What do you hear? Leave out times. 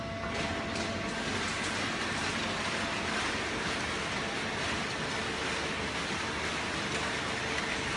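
Horizontal hydraulic baler for cardboard running.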